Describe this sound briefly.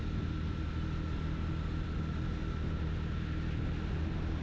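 Motorcycle engine running steadily while riding, under a steady rush of wind and road noise.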